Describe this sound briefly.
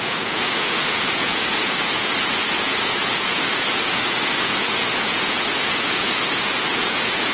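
Waterfall rushing: a steady, dense roar of falling water.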